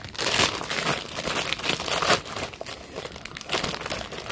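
Thin clear plastic bag crinkling and rustling in irregular bursts as it is handled and pulled open.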